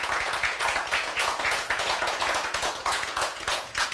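Audience clapping: a dense run of quick, uneven claps.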